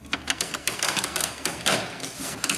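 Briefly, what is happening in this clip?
Screwdriver backing screws out of the plastic control panel of a Canon inkjet printer: dense, irregular small clicks and scrapes of the tip in the screw heads and of the plastic housing being handled.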